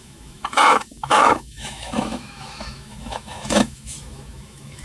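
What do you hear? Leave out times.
Felt-tip metallic marker pens scratching short strokes onto a cardboard box, with pens and caps being handled in between.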